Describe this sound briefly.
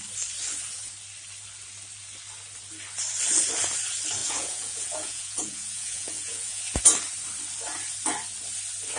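Sliced onions, green chillies and capsicum sizzling in hot oil in a metal kadhai, stirred with a slotted metal spoon that scrapes and clicks against the pan.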